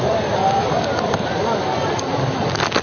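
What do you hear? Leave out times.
Steady rush of a fast flash flood and heavy rain, with people's voices faintly calling over it.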